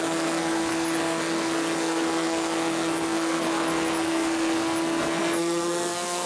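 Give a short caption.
Model airplane's electric motor and propeller running at a steady pitch, heard from the onboard camera with wind rushing past.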